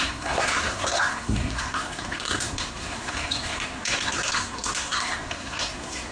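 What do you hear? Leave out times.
Plastic packet of mozzarella in brine being torn open and handled close up: crinkling plastic with the packing water sloshing and dripping, in a run of irregular crackles and splashes.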